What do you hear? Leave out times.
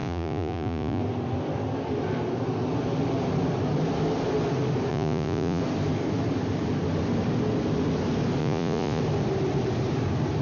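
A field of IMCA Modified dirt-track race cars running at racing speed around the oval, their V8 engines merging into one loud, steady drone.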